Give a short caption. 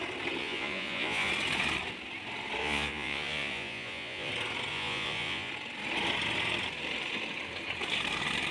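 Diesel tractor engines running hard while one tractor tows another, stuck one free.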